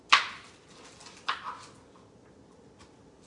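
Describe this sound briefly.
Kitchen knife chopping squash on a plastic cutting board.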